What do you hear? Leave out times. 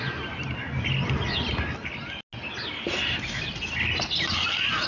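Small birds chirping and tweeting over a low, steady background noise that changes abruptly a few times.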